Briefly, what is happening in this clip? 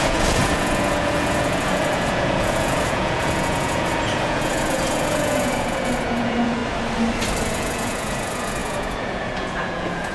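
Transbus Trident III double-deck bus with a Cummins ISMe six-cylinder diesel and Voith DIWA automatic gearbox, heard from on board while under way. A steady drivetrain rumble.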